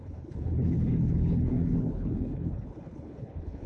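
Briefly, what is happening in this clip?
Car driving, heard from inside the cabin: a steady engine and road rumble.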